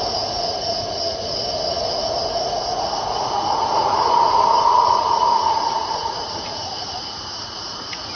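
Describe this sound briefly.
Night chorus of crickets, a steady high-pitched trilling.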